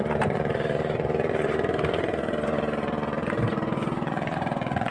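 Engine running steadily at a nearly even pitch, with a few faint knocks about every second and a half.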